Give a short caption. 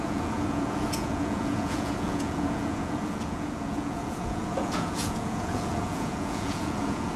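Steady hum of running kitchen machinery: a constant drone with a low tone and a fainter higher tone above it, with a few faint clicks and rustles as pastry sheets are handled.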